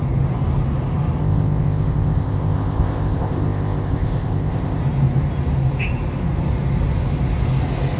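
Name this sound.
car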